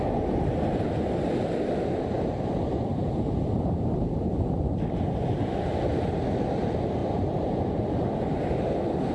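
Steady wind rumbling on the microphone over surf breaking and washing up a sandy beach.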